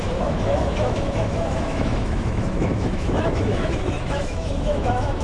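Inside a moving bus: the steady low rumble of the engine and tyres on the highway, with indistinct voices talking over it.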